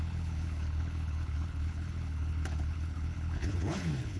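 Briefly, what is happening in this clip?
MV Agusta F4 superbike's inline-four engine idling steadily.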